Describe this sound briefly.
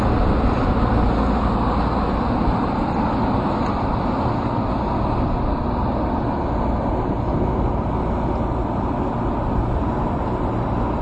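Rooftop chiller running inside its acoustic steel sound enclosure: a steady mechanical noise with a deep hum and faint steady tones.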